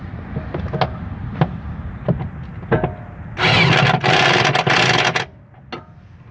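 Corded DeWalt electric impact wrench run in one burst of about two seconds, about halfway through, with a brief break or two, driving a suspension bolt. A few light knocks of the tool and socket come before it.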